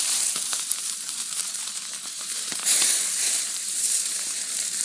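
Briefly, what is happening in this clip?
Food frying in a pan over a fire.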